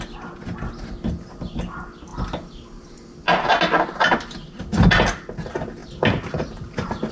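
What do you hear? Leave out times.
Bolts being started by hand into the metal brackets of a Rhino-Rack Backbone roof-rack mount: scattered small metallic clicks, taps and scrapes.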